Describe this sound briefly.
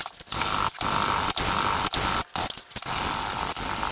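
Sanding block with sandpaper rubbed back and forth along the edges of a 1/8-inch aluminium plate, rounding them off. A steady rasping in strokes, with short breaks between them.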